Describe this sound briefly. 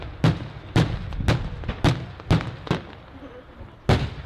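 Daytime fireworks display.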